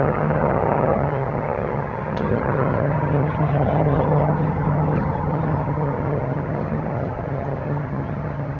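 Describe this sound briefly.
B-2 Spirit stealth bomber's four turbofan jet engines passing overhead.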